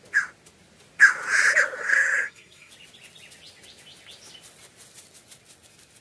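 Male black grouse calling on its lek: three short harsh calls, then a loud, harsh, drawn-out call about a second in lasting just over a second. Faint high chirping follows.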